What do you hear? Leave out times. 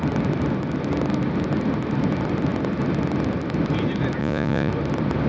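Steady road and engine noise inside a moving vehicle's cabin at highway speed.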